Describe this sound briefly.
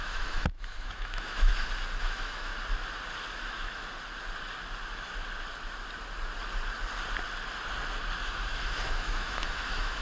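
Whitewater rapids rushing and splashing around a kayak, heard close up from the boat as a steady, churning water noise with a low rumble.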